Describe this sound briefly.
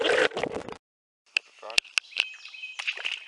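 Muffled water gurgling and sloshing over a wet, submerged camera microphone after a jump into a creek swimming hole.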